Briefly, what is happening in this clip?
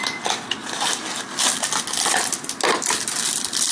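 Plastic wrapping being slit, torn and crinkled off a sealed trading-card hobby box: a run of irregular sharp crackles and rips.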